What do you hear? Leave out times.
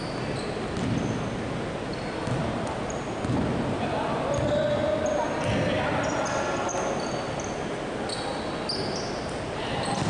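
Basketball game on an indoor wooden court: a basketball bouncing, sneakers squeaking, and players calling out, all echoing in a large sports hall.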